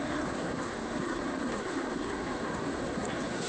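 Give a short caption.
Small propane-fired Stirling engine running steadily, with the soft rush of its burner and the onboard water pump circulating cooling water, with scattered faint ticks.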